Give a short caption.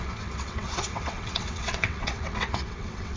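Small plastic clicks and scrapes from handling a dash cam's suction-cup windshield mount.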